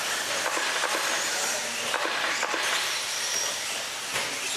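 Several electric RC stadium trucks racing on a dirt track: a steady hiss of motors and tyres, with short high-pitched motor whines rising and falling and scattered clattering knocks as the trucks land jumps and strike the track.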